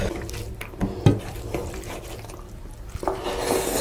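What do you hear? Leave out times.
Close-up eating sounds of rice and mutton curry eaten by hand: chewing and wet mouth smacks, with fingers squishing and mixing rice on a steel plate, heard as scattered short clicks and squelches.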